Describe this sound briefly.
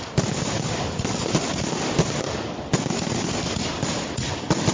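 Fireworks display: a continuous barrage of aerial shell bursts with many sharp bangs over steady crackling.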